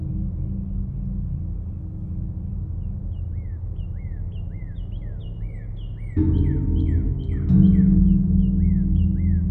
walking bridge gong with cardinals, Austin TX
playing the railings of a metal walking bridge. cardinals sing above.
25 March 2010, 06:56